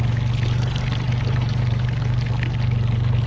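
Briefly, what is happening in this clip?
Boat motor humming steadily at low speed, with water lapping and trickling against the hull.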